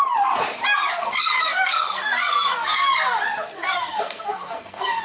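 A litter of 19-day-old German Shepherd puppies whining and squealing, many short rising-and-falling cries overlapping several times a second.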